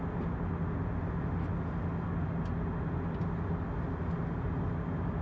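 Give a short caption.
Steady cabin noise of an Airbus A319 airliner during its descent, heard at a window seat: airflow rush and engine noise with an unchanging low hum.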